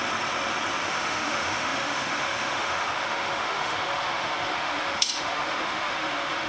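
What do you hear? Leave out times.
Metal lathe running steadily while a twist drill bores through a bronze pin, with the whirr of the machine and the cutting.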